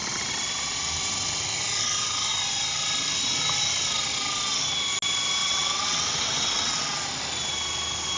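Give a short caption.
Esky Honeybee CP2 electric RC helicopter in flight: a high motor-and-rotor whine whose pitch wavers up and down with the throttle.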